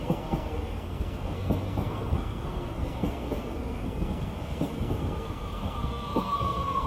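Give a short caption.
NS Sprinter Lighttrain (SLT) electric multiple unit passing close: rumble of the wheels on the rails with irregular clicks over the rail joints.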